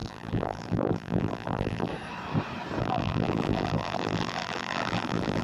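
A double-decker bus passing close by: its engine and road noise swell up in the second half, over the chatter of passers-by.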